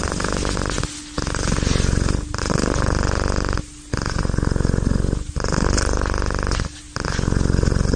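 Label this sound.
cat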